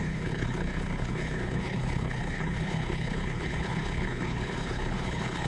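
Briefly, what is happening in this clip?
Snorkeled four-wheeler ATV engine running steadily under load as the machine drives through creek water.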